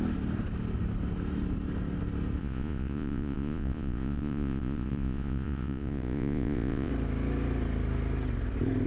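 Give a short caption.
KTM 1090 Adventure R's V-twin engine running under way.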